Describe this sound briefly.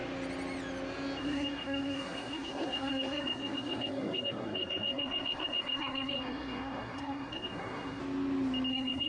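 A wheeled excavator's diesel engine runs steadily as it digs.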